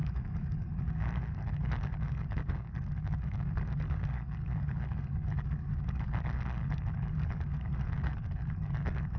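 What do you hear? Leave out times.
Steady rushing wind on the microphone of a camera mounted on a moving vehicle, a continuous low rumble with a hiss over it.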